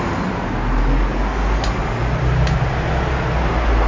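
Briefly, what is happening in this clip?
Street traffic noise with a deep rumble comes in through the open elevator doors.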